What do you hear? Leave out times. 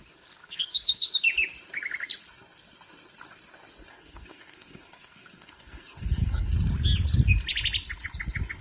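Nightingale singing.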